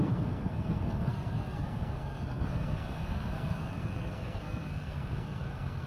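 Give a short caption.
Riding on a Yamaha R7, its 689 cc parallel-twin engine running under wind rush on the camera microphone.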